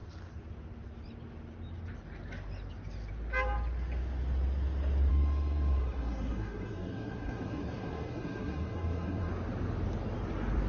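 A short vehicle horn toot about three seconds in, over the low rumble of traffic passing on the road.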